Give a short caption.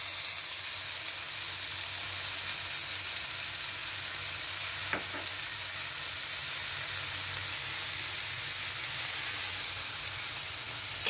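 Celery stir-frying in a hot wok: a steady sizzle, with a metal spatula scraping and clicking against the wok from time to time.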